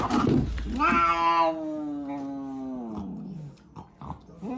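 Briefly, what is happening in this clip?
Two cats fighting.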